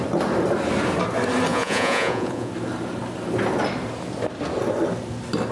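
Metal broiler pan being drawn out of an oven and set down on a counter: scattered clanks, knocks and scraping, with paper rustling.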